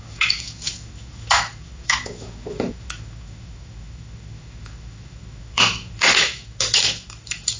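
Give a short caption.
Clear glitter slime being stretched, squeezed and poked by hand, giving irregular sticky clicks and crackling pops.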